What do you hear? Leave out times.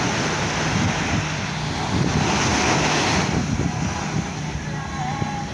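Small waves breaking and washing up on a sandy shore.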